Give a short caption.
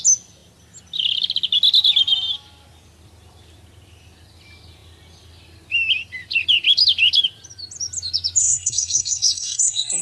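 Several small songbirds singing in turns, a mix of quick chirps and rapid trills, phrase after phrase with short pauses between.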